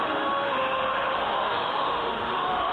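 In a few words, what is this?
room ambience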